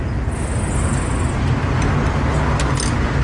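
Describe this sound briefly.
Small metal clicks and clinks of hands handling a small outboard motor's carburetor and fuel-line fittings, over a steady low hum.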